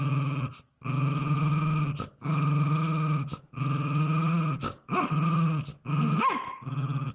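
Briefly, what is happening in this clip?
Small dog growling over a chew it is eating while a hand touches its head: food guarding.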